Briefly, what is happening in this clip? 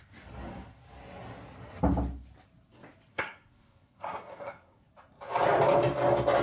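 Wooden planks being handled: a couple of knocks.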